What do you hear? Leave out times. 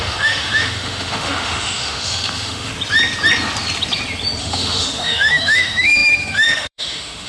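Forest birds chirping and calling.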